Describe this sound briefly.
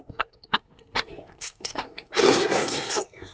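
Close-miked eating of spicy kalguksu noodles in broth: a few long, loud slurps of noodles among steady wet chewing clicks.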